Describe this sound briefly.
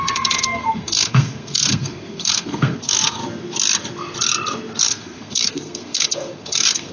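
Hand ratchet wrench undoing the idler pulley bolt, with a few knocks as the tool goes on.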